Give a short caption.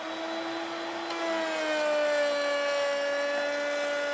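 Table-mounted router switching on and spinning up to a steady high whine. The pitch sags under load as the board's edge is fed past the bit.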